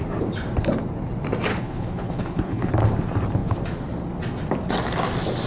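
Scattered small clicks, knocks and rustling over a steady low room hum, with a louder thump about two and a half seconds in and a burst of rustling near the end.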